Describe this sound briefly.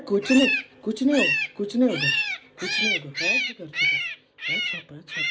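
Common myna calling over and over while held in the hand.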